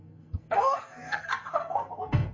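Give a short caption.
Two young women laughing in two fits of giggles.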